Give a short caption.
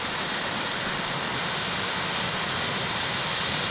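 John Deere 7750 self-propelled forage harvester chopping ear corn, its engine and cutterhead running steadily with a constant hum.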